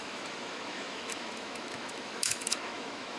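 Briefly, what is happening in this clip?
A few small clicks and ticks of a hobby knife blade prying under the snowplow on a model locomotive's pilot, over a steady hiss of room noise.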